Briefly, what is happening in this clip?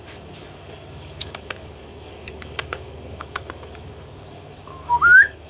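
A few light clicks and tinkles from a cat's collar bell and tag.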